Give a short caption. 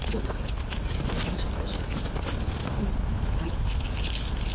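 Wind rumbling on the microphone.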